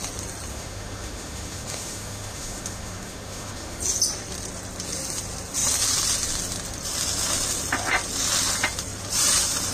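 Tandoori chicken pieces sizzling on the hot wire rack of a gas tandoor as oil is brushed over them, the sizzle flaring louder several times.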